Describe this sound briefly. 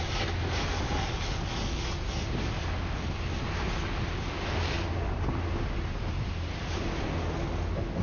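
Wind buffeting the microphone and water rushing and splashing around the stern of a World Cat 325CC catamaran, over the steady low hum of its outboard motors.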